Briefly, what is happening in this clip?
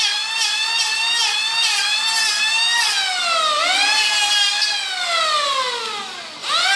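Handheld electric planer whining as it shaves a curved wooden blank, its pitch dipping briefly as the blades bite.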